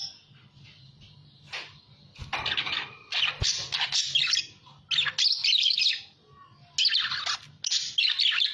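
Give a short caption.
Budgerigars chattering.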